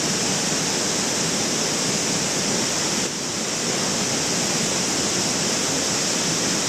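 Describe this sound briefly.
Steady, even rush of river water running over rocks below a waterfall.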